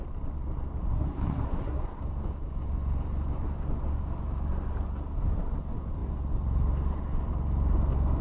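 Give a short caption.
Motorcycle riding along at a steady pace: a continuous low rumble of engine and road noise with no change in speed.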